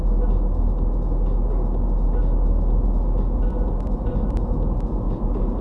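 Steady low rumble of road and engine noise inside a moving car's cabin, with a few faint clicks about four seconds in.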